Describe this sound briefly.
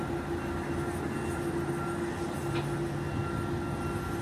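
Diesel engine of a single-drum road roller (soil compactor) running steadily as it drives over the site.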